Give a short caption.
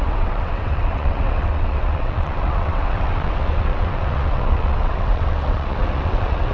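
Boeing 787 Dreamliner's twin jet engines at takeoff thrust during the takeoff roll.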